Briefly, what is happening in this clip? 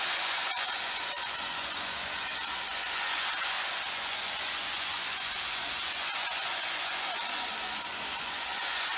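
High-pressure water jet from a hand-held washer lance blasting paint off a steel pipe, a steady, loud hiss.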